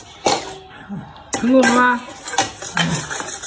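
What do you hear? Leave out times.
A cleaver blade is rubbed back and forth on a wet whetstone in rapid, even strokes.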